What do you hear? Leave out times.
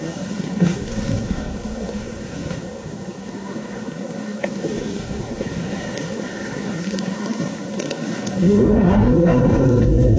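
Skis on snow at slow speed.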